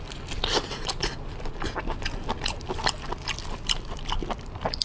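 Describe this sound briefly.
Close-miked eating of braised octopus: biting and chewing, many short wet clicks and smacks from the mouth.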